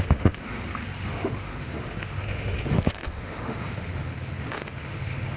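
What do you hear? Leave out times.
Floodwater from a road pouring over a concrete edge into a roadside drain, with a steady rushing and gurgling flow.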